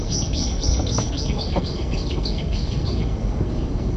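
A songbird singing among the trees: a run of quick, high, down-sweeping notes, about four a second, that breaks into a lower twitter and stops a little after three seconds in.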